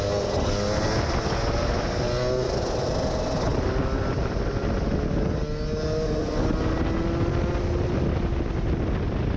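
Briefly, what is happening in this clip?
A 23 hp go-kart engine running hard on the track, its pitch climbing under throttle and dropping off several times, over a heavy low rumble.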